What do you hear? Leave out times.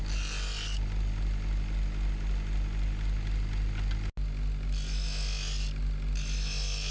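Electric-motor-driven workshop machine humming steadily, with short hissing bursts of a tool working on material.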